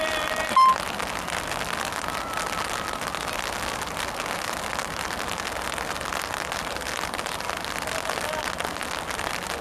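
Light rain pattering close to the microphone: a dense, irregular crackle of drops. A short, loud beep cuts in about half a second in.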